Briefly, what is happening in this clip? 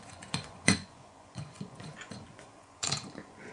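Plastic Lego pieces clicking and tapping as they are handled and pressed onto a small brick-built car.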